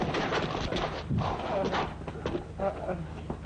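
Kung fu fight soundtrack: short shouted yells and grunts from the fighters with several sharp hit sounds, over a steady low hum.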